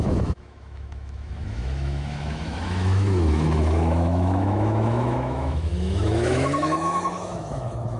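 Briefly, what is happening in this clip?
Mazda 6 running through an aftermarket cat-back exhaust.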